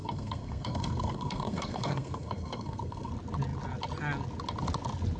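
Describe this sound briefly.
Rain pattering on a vehicle's windshield and roof in many irregular small ticks, heard inside the cabin over the low rumble of the vehicle on the road.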